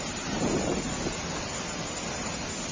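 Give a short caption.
Steady roar of falling water from a waterfall.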